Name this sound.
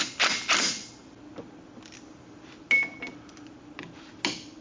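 torque wrench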